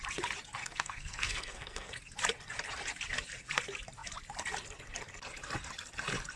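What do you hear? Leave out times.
Water running and splashing, with many irregular small splashes and knocks.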